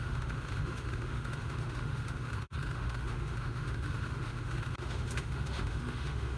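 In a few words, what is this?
aquarium filter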